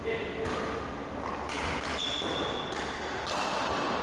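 Badminton rally: rackets striking the shuttlecock several times with sharp cracks, the loudest about three and a half seconds in, while players' shoes give short high squeaks on the court floor.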